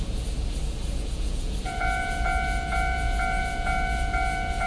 Next to the tracks, Factory sound, Cicada cry, Traffic sound, The train runs through, Railroad Crossing